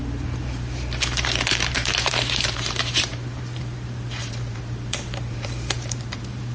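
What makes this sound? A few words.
plastic sleeve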